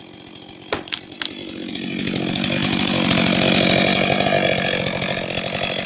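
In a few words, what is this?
chainsaw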